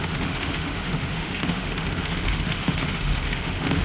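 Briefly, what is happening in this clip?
Heavy rain pelting a pickup truck's camper shell, heard from inside under the shell, steady and loud, with a few sharp knocks scattered through.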